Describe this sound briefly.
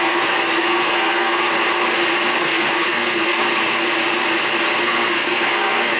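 1949 GE RA-949 portable dishwasher running its wash-rinse cycle: a steady motor hum with a rush of water churning inside the tub.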